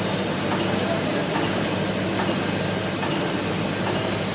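A machine running steadily: a continuous even mechanical noise with a low electrical hum beneath it.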